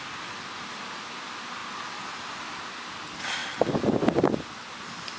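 Steady wind on the microphone on an open field, with a small bump just after the start. About three and a half seconds in comes a loud, short cluster of low thumps and knocks lasting under a second.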